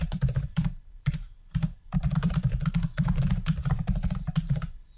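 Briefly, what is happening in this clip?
Typing on a computer keyboard.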